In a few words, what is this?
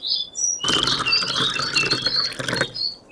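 pouring water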